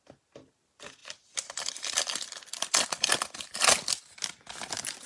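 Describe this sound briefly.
Trading-card pack wrapper being torn open and crinkled by hand: a few faint handling clicks first.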